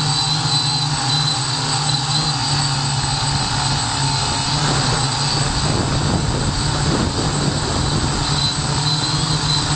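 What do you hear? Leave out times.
Hexacopter's electric motors and propellers running steadily at close range, a constant whirring with a thin high whine, with wind buffeting the microphone as a low, uneven rumble.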